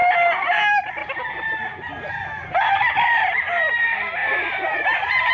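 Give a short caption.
Several tethered gamecocks crowing over one another, with some clucking; the calls overlap almost without pause and drop out briefly a few times.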